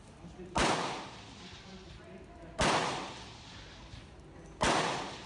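Carbine fired three times, single shots about two seconds apart, each a sharp crack with a short echoing tail.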